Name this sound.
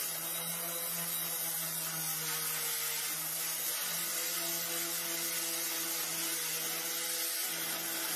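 orbital sander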